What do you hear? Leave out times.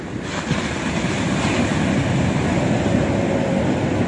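Ocean surf breaking and washing up the beach, a continuous rushing wash that swells and ebbs, with some wind rumbling on the microphone.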